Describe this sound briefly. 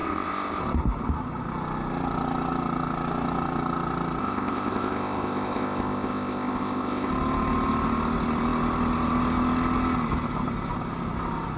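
Go-kart engine running under way, its pitch slowly rising and falling as the kart speeds up and slows again.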